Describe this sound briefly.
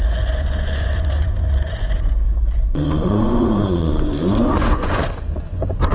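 Jet ski engine revving up and down again and again as it drives through whitewater, over the rush of spray and wind on a camera mounted on the craft.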